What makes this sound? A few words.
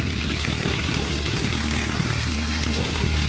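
aircraft engine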